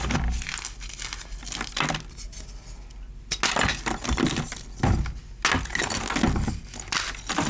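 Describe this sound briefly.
Hands crushing blocks of dyed gym chalk: the crunchy outer shell cracks and the chalk crumbles into powder in repeated dense crunches.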